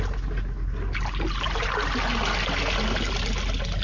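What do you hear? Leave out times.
Water trickling and splashing continuously.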